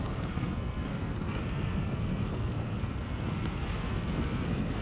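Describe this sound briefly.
Steady wind rumble buffeting a helmet-mounted action camera's microphone on a moving motorbike in the rain.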